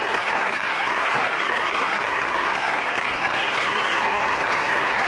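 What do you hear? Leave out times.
Audience applauding steadily and loudly, with a few voices calling out over the clapping.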